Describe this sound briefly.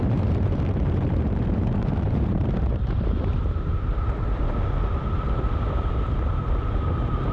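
Steady, loud rumble of a moving vehicle with wind on the microphone.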